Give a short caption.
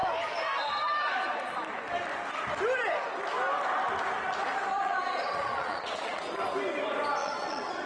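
Sound of a high school basketball game in a gymnasium: a basketball bouncing on the hardwood under a continuous din of spectators and players shouting and calling out.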